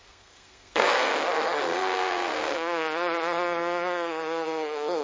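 Lips buzzing as air from puffed cheeks is pushed slowly out through a small gap at the centre of the lips, with the fingers pressing the cheeks. This is the cheek-powered 'false exhale' that is the first step of circular breathing for didgeridoo. It starts suddenly about half a second in, rough and airy at first, then settles into a steady buzzing tone for a few seconds before stopping.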